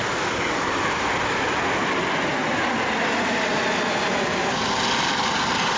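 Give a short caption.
Military jet engines of air show aircraft flying past, a loud steady rush of engine noise.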